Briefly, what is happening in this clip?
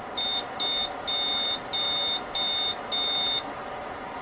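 Piezo-electric buzzer running on 9 volts, sounding a high-pitched steady beep in about eight on-off bursts of uneven length as the circuit is switched by hand.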